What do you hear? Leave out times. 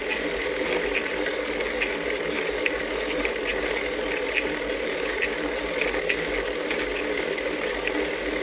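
Steady riding noise from a road bike climbing slowly, picked up by a camera mounted on the bike: a constant hum of tyres and drivetrain with scattered light ticks and rattles.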